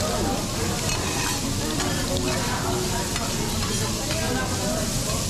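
Food sizzling on a teppanyaki griddle, a steady frying hiss with a few sharp clicks now and then.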